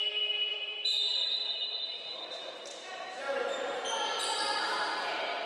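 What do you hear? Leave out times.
Basketball game sounds in a sports hall.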